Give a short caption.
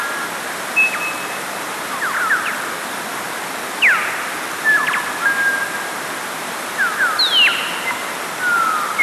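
Mountain stream rushing steadily over rocks, with birds chirping and whistling over it in short, quick calls scattered throughout.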